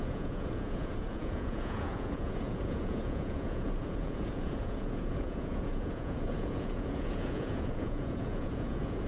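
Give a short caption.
A car driving at road speed: a steady low rumble of tyre and road noise, with a few brief whooshes along the way.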